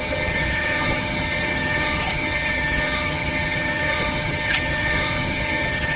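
Steady low electrical hum with a few faint clicks of scissors trimming fabric, and one sharp click about four and a half seconds in.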